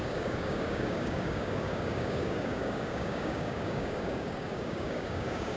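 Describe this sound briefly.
Ocean surf washing and breaking against the rocks below, mixed with wind buffeting the microphone: a steady rush with no break.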